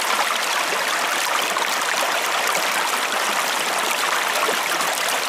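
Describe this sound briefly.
Small rocky forest stream flowing, a steady, even rush of running water.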